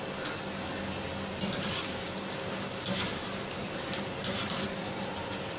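Zeera papri dough rounds frying in hot ghee in a steel pan, with a steady sizzle. A wire-mesh skimmer clinks and scrapes against the pan four times as the pieces are turned.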